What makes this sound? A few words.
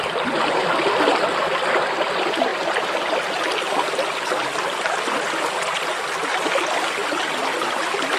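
river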